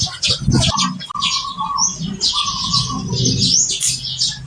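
Small birds chirping, many quick high chirps in rapid succession throughout, with a single dull thump about half a second in.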